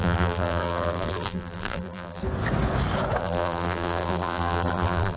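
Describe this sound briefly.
Skateboard wheels rolling on smooth concrete, a steady low rumble.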